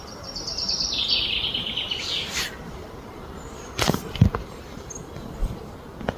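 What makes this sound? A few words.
bird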